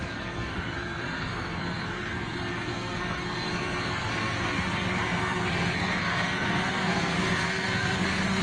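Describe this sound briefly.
Loaded container wagons of a freight train rolling past.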